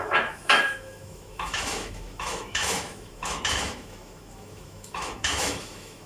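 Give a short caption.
A spoon scraping and knocking against the sides of a pot while sugar is stirred into a blended carrot and apricot mixture. The strokes come in short runs with brief pauses between them.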